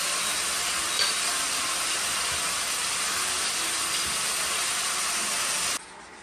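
A steady hiss with one light clink about a second in.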